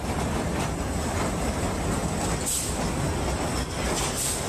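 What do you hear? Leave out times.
Vintage R1-9 subway train running loud and steady.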